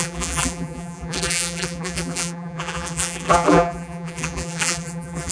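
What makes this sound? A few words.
plastic packaging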